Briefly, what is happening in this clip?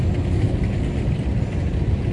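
Freight train's cars rolling slowly past: a steady low rumble of steel wheels on rail.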